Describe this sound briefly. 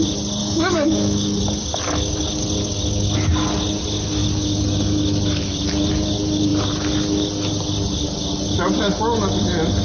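Insects chorusing.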